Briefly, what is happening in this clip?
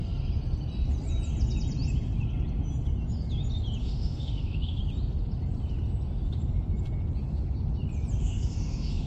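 Birds chirping in short repeated calls, some rising and some falling, over a steady low rumble of background noise.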